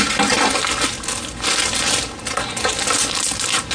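Clear plastic wrapping crinkling in irregular bursts as hands handle and pull at the film around a bathroom scale.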